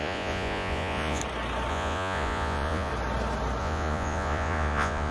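A car driving at low speed on a town street: a steady low engine and road rumble with tyre noise, and one short click about four and a half seconds in.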